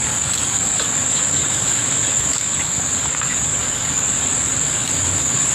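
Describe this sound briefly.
Steady, high-pitched insect drone, one unbroken tone, with a few faint clicks over it.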